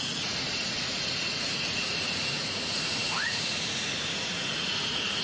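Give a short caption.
An F-15E Strike Eagle's twin jet engines at taxi power.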